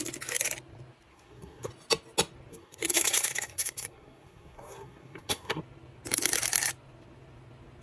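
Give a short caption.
A spring-loaded metal scoop working through thick white cake batter and dropping it into paper liners in a metal muffin tin.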